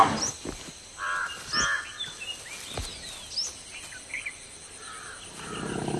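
Outdoor wildlife ambience: crows cawing a few times and small birds chirping, opening with a brief loud rushing blast and with a couple of sharp clicks. Near the end a low, steady rumbling call builds.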